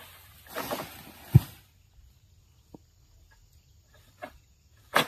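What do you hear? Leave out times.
Pole sickle working in an oil palm crown during harvesting.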